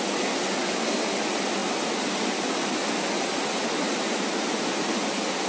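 Foil printing machine running as the wood-grain PET foil web winds over its rollers: a steady, even rushing noise that cuts off suddenly near the end.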